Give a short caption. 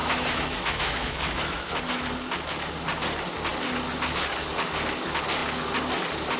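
Newspaper printing press running: a dense, steady mechanical clatter of rollers and paper.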